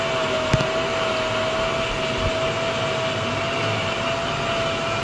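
Electric motor of a 150 kg swing gate opener's linear actuator running steadily as it drives the ram outward on the open stroke, a single even whine with one small click just under a second in.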